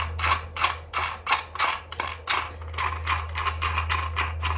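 Rapid clicking of a ratcheting hand tool tightening the nut that holds a mild-steel ground spike to a vase base plate. There are about four clicks a second at first, quickening after about three seconds, over a steady low hum.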